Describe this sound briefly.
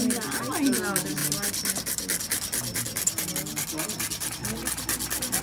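A cinnamon stick being grated on a long rasp grater.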